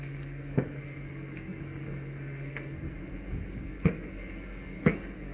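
A steady low hum, like an engine running, under four sharp knocks: one about half a second in, then three a second or so apart near the end. The knocks come as the helmet-mounted camera is jostled.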